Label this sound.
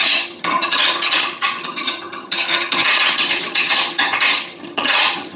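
office chair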